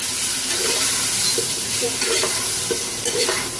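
Cubed mushrooms sautéing in hot oil in a frying pan with a steady sizzle, while a spatula stirs them. Several scrapes and knocks of the spatula against the pan come in the second half.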